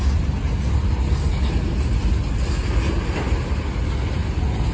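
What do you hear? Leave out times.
Freight cars of a long manifest train rolling past, a steady low rumble of steel wheels on rail.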